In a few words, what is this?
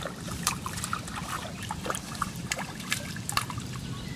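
fish splashing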